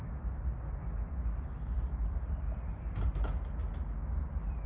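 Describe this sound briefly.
Outdoor ambience: a steady low rumble with a few faint, brief bird chirps and calls.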